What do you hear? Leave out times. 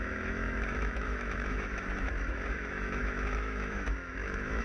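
Kawasaki KLX250 dirt bike's single-cylinder four-stroke engine running under way, its revs rising and falling with the throttle and gear changes, with wind rumble on the microphone.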